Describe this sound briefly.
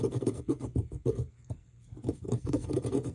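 Rapid, repeated scratching strokes of a piece of vellum being scraped to remove a flaw that would otherwise show.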